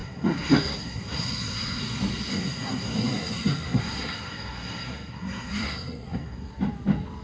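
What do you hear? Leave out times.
Inside a JR Central local electric train's carriage: the train running on the rails with a steady low rumble and irregular sharp knocks of the wheels.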